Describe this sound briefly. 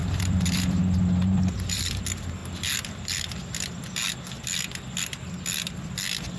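A hand tool loosening the bolt that holds an ignition coil on a four-cylinder engine.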